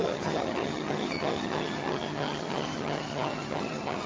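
Motorized treadmill belt running at high speed under a runner's rhythmic footfalls, a steady run of thuds at maximum running pace.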